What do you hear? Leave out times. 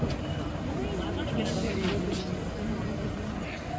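Several people talking over the low, steady rumble of an idling lorry engine.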